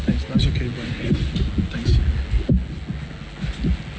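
Microphone handling noise as a live microphone is passed between hands and fitted onto a stand: a run of irregular low thumps and bumps with a few faint clicks.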